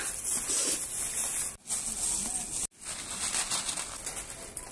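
Black plastic carry bag and newspaper snack packet rustling and crinkling as a hand reaches in for sev bhujia, broken twice by a brief silence.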